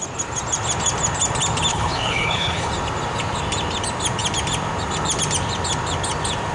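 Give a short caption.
Woodpeckers calling.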